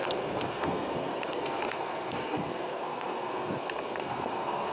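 Airbus A330-300 jet airliner taxiing, its engines running at low thrust as a steady rushing noise, with scattered sharp clicks.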